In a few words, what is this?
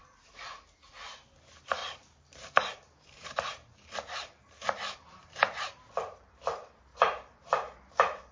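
knife chopping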